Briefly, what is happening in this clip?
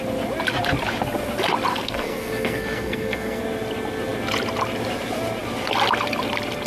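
Water splashing at the side of a small boat as a hooked fish is worked to the surface and landed.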